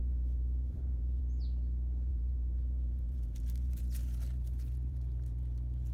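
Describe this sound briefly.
A steady low hum with a few pitched lines over it.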